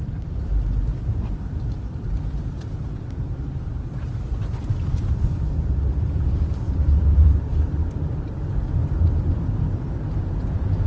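Steady low rumble of a car driving on a paved road, heard from inside the car: mostly tyre and engine noise, getting a little louder towards the end.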